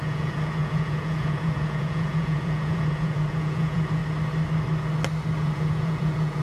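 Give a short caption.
Airbus A321 jet engines at low taxi thrust heard inside the cabin: a steady drone with a strong low hum and no spool-up.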